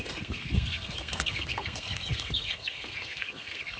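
A flock of young meat-chicken chicks peeping, many short high cheeps overlapping without a break, with a few low thumps from the feeders being handled.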